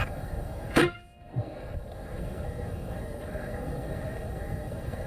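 A single sharp shot from a Kral Puncher Breaker .25 pre-charged air rifle, about half a second in, followed by steady low background noise.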